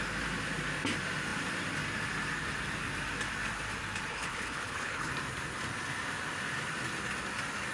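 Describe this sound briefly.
Tri-ang Class 37 model diesel locomotive and coaches running round Super 4 track on the slower setting of a battery controller powered by two 6-volt zinc-carbon lantern batteries: a steady rattle of wheels on rails.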